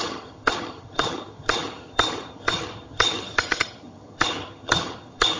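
Hand hammer striking red-hot steel on an anvil, about two blows a second, each with a short metallic ring, and a quick run of three light taps just past the middle. The blows are knocking the corners off the square rein of a tong blank, working it toward an octagon.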